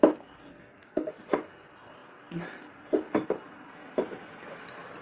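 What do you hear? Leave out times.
Kitchen dishes and utensils being handled: about a dozen irregular light knocks and clinks.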